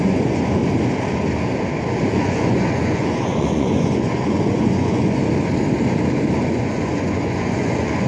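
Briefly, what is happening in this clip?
Large propane torch burning with a loud, steady rushing noise as its flame heats stainless steel.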